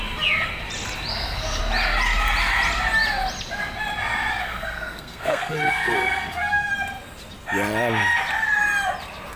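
A rooster crowing several times, with chickens clucking.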